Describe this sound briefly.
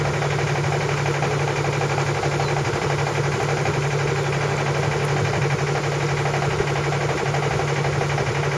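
A boat's motor running steadily and not hard, driving the boat along: a constant low, even hum with vibration.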